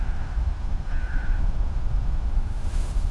path of seasons, october meadow, piramida - october meadow